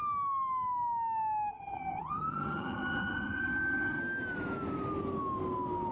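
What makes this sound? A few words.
siren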